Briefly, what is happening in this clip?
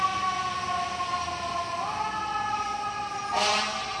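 Fire truck siren wailing.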